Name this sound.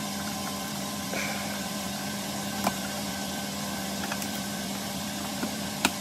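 hobby knife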